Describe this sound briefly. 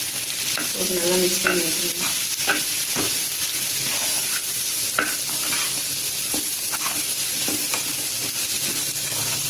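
Sliced ivy gourd (kovakkai) sizzling in hot oil in a pan while being stirred, with short scrapes and taps of the spatula against the pan scattered through a steady sizzle.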